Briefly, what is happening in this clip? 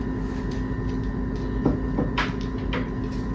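Steady electrical hum with a few light clicks of plastic trimmer comb attachments being handled.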